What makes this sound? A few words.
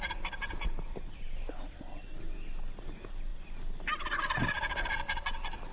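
turkey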